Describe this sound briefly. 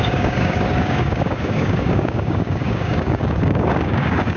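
Farm tractor engine running steadily under load while pulling a seed planter through dry soil.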